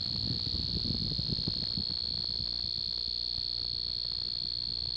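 The add-on piezo beeper of a modified K-II EMF meter sounds one continuous high-pitched tone. It is set off by the strong electromagnetic field close to a running electric fan, with the meter's lights pegged at the top.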